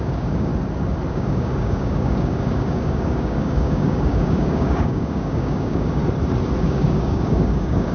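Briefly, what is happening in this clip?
Porsche Boxster's flat-six engine running at a steady cruise, mixed with tyre and wind noise from driving with the top down.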